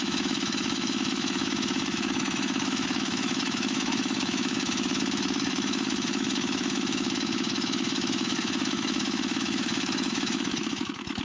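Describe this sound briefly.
Walk-behind tractor's small single-cylinder engine running steadily.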